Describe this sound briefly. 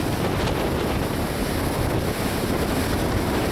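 Strong gusty wind buffeting the microphone, loud and steady, over the wash of waves breaking in a rough, whitecapped sea.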